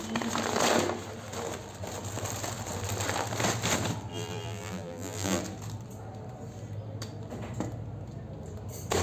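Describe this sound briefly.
A parcel being unwrapped by hand: plastic packaging crinkles and tears in several irregular bursts, with a few sharp clicks among them.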